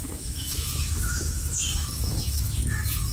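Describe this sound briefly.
Outdoor rural ambience.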